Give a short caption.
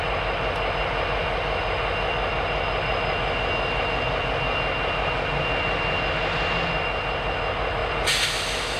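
Diesel freight locomotives, a consist of seven, running steadily at close range.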